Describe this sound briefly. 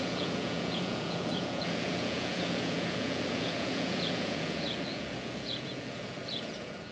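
A machine's engine running steadily under a broad rushing noise.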